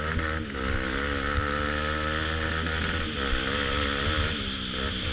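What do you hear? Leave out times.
Youth ATV engine heard from on board while racing, revving up and down as the throttle opens and closes.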